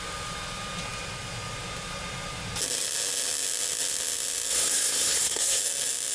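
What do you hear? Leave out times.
Electric arc welding on steel box section: two weld runs, each a loud steady hiss.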